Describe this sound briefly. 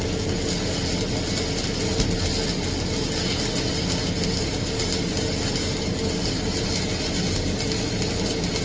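Stick welding arc crackling steadily as a bead is run on a steel pipe test coupon, over a steady machine hum.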